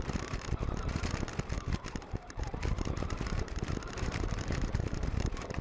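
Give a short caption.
Loud onboard noise of a Traxxas Telluride 4x4 RC truck driving over gravel: tyres and chassis rattling on loose stones, with the motor's whine rising and falling with speed.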